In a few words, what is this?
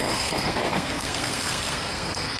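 tree branches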